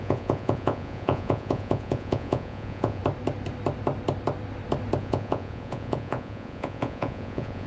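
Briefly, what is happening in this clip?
Chef's knife chopping green herbs on a plastic cutting board.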